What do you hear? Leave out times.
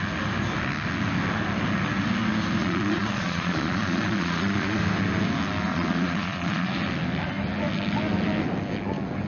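A field of motocross dirt bikes revving hard together.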